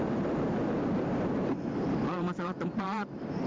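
Yamaha NMAX 155 scooter's single-cylinder engine running under way at about 90 km/h, with a steady rush of wind and road noise. A man's voice comes in about two seconds in.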